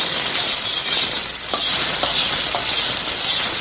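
Vegetables stir-frying in hot oil in a steel kadai: a steady sizzle, with three short clicks around the middle.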